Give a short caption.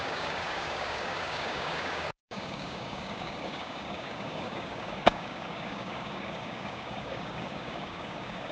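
Steady rush of running water, broken by two abrupt cuts, with three short sharp clicks.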